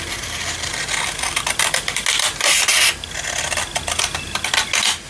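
Scissors snipping through a sheet of patterned scrapbook paper: a quick run of snips about one and a half seconds in, then another few near the end.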